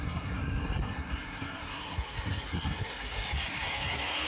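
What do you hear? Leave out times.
The 2216 brushless electric motor and 10x7 propeller of an RC airplane on 4S power buzzing in flight.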